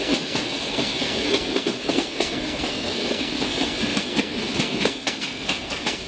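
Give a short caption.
Passenger train running at speed, its coach wheels clattering irregularly over rail joints and points over a steady rushing rail noise.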